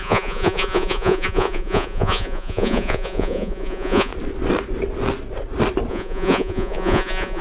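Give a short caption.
Close-miked crunching of shaved blender ice with milk powder being bitten and chewed: dense, irregular crackling crunches throughout, mixed with a metal spoon scraping and digging through the ice in the blender jar.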